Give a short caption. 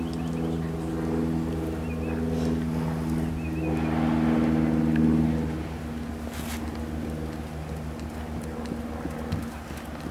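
A motor vehicle's engine running at a steady pitch.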